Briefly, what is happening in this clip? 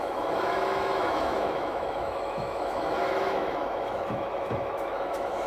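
Hydraulic tipping pump of an RC Kirovets K-700 6x6 dump truck running with a steady whine as it raises the loaded tipper bed.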